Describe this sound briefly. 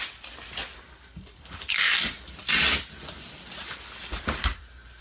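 Fabric carry bag and padded mattress of a Graco Pack 'n Play being pulled and unfolded.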